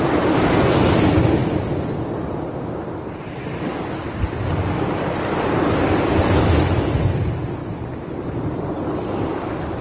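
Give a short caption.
Small sea waves breaking and washing up a pebbly beach.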